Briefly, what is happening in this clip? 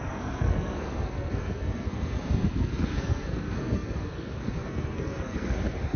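Small waves breaking and washing up a sandy beach, a steady wash of surf, with wind buffeting the microphone.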